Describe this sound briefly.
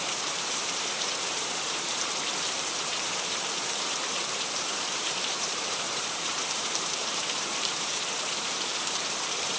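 Steady rain falling: an even hiss of many small drops that holds at the same level throughout.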